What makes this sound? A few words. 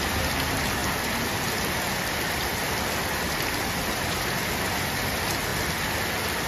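rain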